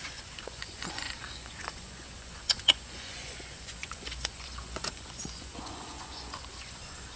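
Scattered light clicks and taps as whole fish are set down and arranged in a metal wok on a bed of sticks, with two sharper clicks close together about two and a half seconds in.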